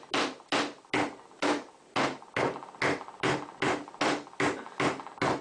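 The chisel blade of a hammer multi-tool chopping down again and again into a wooden stick on a wooden board: sharp knocks at an even pace, about two and a half a second.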